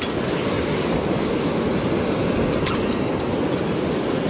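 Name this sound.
ocean surf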